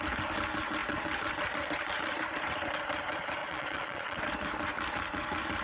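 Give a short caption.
Lego train's small electric motor whirring steadily, with a fast fluttering rattle from the gears and wheels on the plastic track.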